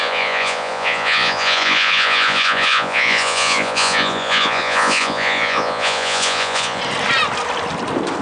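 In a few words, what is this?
gulls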